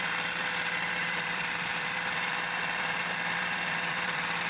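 Lehr 5 hp propane-fuelled four-stroke single-cylinder outboard running steadily on a test stand with its cowling off, smooth and quiet for a four-stroke.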